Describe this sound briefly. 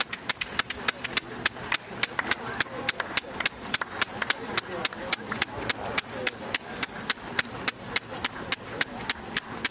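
Hand claps close to the microphone.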